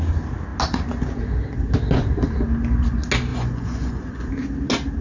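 Large plastic acrylic paint squeeze bottles handled and set down on a wooden work table: four sharp knocks and clicks, the loudest about one and a half seconds in.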